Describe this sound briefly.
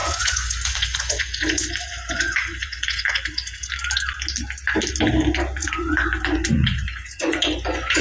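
Curry leaves and a dried red chilli frying in hot oil in a small iron tempering pan: steady sizzling with many small crackles and pops.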